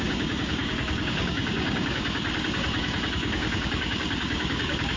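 Auto-rickshaw engine idling steadily with an even, rapid beat.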